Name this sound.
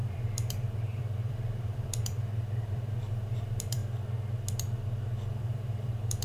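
computer mouse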